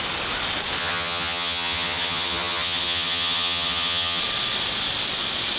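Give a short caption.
GMC KGS660S vertical panel saw running, a loud, steady high whine with hiss from the spinning blade and motor.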